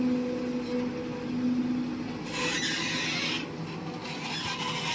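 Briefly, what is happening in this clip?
A hydraulic excavator's diesel engine and hydraulics running steadily under load.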